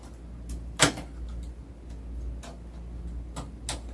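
A few faint, scattered clicks of metal latch needles being pulled and worked by hand on a knitting machine's needle bed. The sharpest click comes about a second in.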